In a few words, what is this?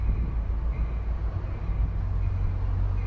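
warning bell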